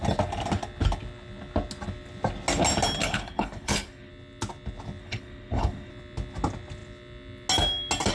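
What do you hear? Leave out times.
Hand-cranked stainless steel food mill being turned as tomatoes are pressed through it, giving irregular runs of metal clicks and scraping with brief pauses between turns. A faint steady hum runs underneath.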